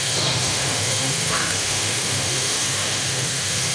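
Cordless drill running steadily under load as it bores out the lock in the top of an ATM, a constant motor whine with no break.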